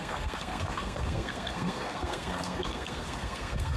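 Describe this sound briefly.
Shallow stream trickling over stones, a steady water sound.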